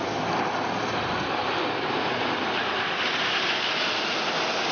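A fixed-wing display aircraft's engine noise, a steady, loud rush that grows slightly brighter about three seconds in.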